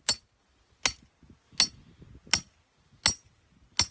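Hammer driving a galvanised steel star picker through a straw bale into the ground. Six sharp metallic clanks, each with a short ring, come evenly about three-quarters of a second apart.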